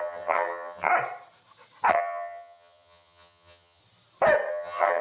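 Rottweiler barking in short, sharp barks: four in quick succession, a pause of about two seconds, then two more near the end.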